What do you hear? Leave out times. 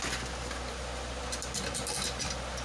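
Small metal parts of a blower fan clinking and clicking as they are handled during reassembly: scattered taps, about a dozen, over a steady low hum.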